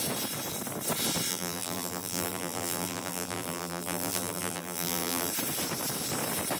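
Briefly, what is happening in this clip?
S.P.&S. 700, a 4-8-4 steam locomotive, working under way and heard from inside its cab as a loud, steady roar.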